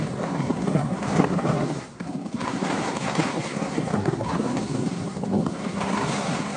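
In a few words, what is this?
skiing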